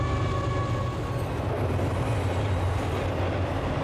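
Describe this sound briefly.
Intermodal freight train's cars rolling past on the rails, a steady loud rumble and clatter.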